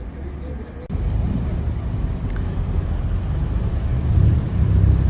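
Road traffic on a town street: cars going by, with a low, uneven rumble. The sound jumps louder about a second in and grows a little toward the middle.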